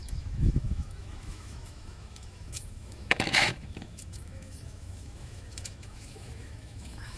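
Handling sounds of hand-picking tomatoes: a bangle clinking with scattered light clicks, a dull thump about half a second in, and a louder clatter about three seconds in as picked tomatoes are dropped into a plastic tub.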